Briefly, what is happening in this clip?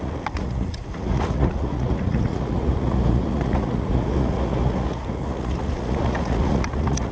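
Wind rushing over a helmet-mounted camera's microphone as a mountain bike descends a dirt trail at speed, mixed with the rumble of tyres on dirt and dry leaves and scattered sharp clicks and rattles from the bike.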